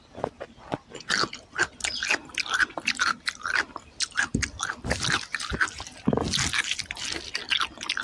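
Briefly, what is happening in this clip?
Close-miked wet chewing and lip-smacking of a person eating rice and egg curry by hand, with many quick mouth clicks.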